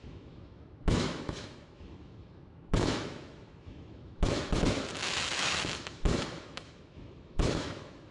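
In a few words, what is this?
fireworks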